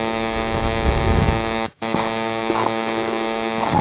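Steady electrical mains hum, with faint soft handling noise and a few light clicks from batter being folded in a steel bowl. The sound cuts out completely for a moment about two seconds in.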